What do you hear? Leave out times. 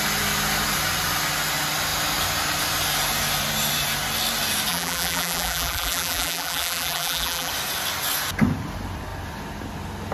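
Angle grinder running and cutting into a wall.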